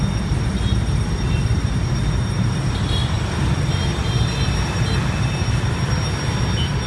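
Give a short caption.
Steady low rumble of vehicle engines and traffic, with a faint steady high whine above it.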